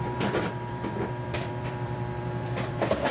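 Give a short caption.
Microwave oven running with a steady hum, while a few sharp knocks and clatters come from dishes being handled as a bigger bowl is fetched.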